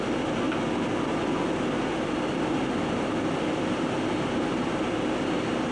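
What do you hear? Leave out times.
Loud steady machinery drone filling the electrical vault.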